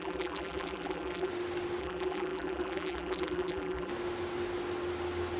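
Steady hum of an electric fan running, with one constant tone under an even rushing noise. A few faint short clicks, such as fingers on steel plates while eating, sit on top of it.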